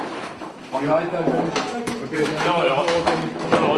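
A man speaking in French at a moderate level, with a few short, sharp clicks and knocks of handled equipment among the words.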